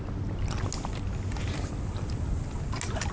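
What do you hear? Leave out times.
Wind noise on the microphone over lapping water where an angler is wading.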